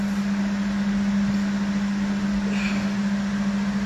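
Steady low hum at one unchanging pitch over a faint background hiss.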